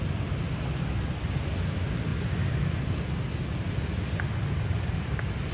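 Steady low rumble of vehicle traffic, with a few faint clicks in the last two seconds.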